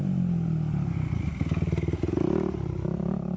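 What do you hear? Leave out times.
Dirt bike engines revving as the bikes ride a forest trail, the pitch repeatedly climbing and dropping with the throttle and gear changes.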